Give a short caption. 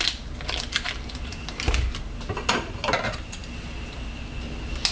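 Irregular clicking, tapping and clattering of plastic parts and utensils at a Cuisinart Complete Chef food processor as Velveeta cheese is worked through its disc, with a steady low hum underneath.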